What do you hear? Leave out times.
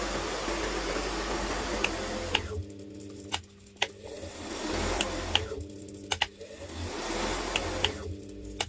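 Old washing machine motor running with a steady hum and whirring in spells, with sharp clicks in between.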